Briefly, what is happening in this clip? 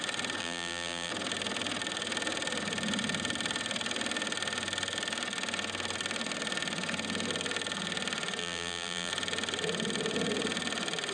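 A 1929 Meccano steam engine running steadily under steam, turning the line shafting and pulleys of a Mamod WS1 workshop through string belts: an even, unbroken mechanical running sound.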